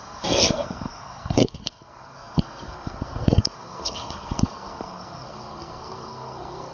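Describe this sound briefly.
A steady, high insect chorus of the night.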